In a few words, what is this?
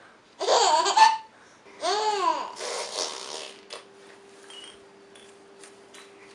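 baby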